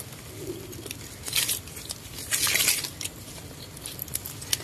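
Dry leaf litter and forest floor rustling and crunching as it is disturbed, with two louder scraping crunches about one and a half and three seconds in.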